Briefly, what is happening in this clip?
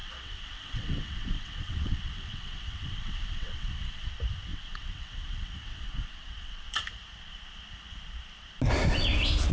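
Compound bow shot.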